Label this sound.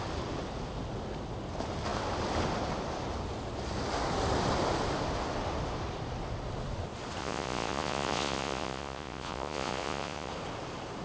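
ocean waves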